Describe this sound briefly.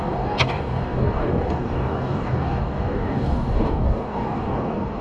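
Steady low motor hum under wind and water noise, with a few sharp clicks.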